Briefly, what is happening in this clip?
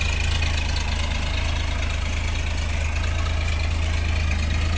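Toyota 2F 4.2-litre inline-six engine idling steadily.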